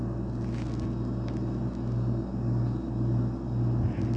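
A steady low hum under a light hiss, which starts pulsing about twice a second from about halfway through, with a few faint clicks.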